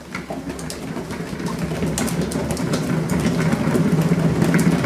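Cat exercise wheel rumbling as a kitten runs in it, getting steadily louder as the wheel spins up, with scattered light clicks.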